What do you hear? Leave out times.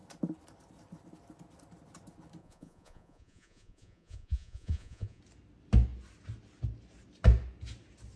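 Pizza dough being kneaded by gloved hands on a silicone pastry mat.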